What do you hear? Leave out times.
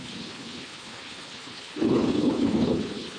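Steady rain falling through a thunderstorm.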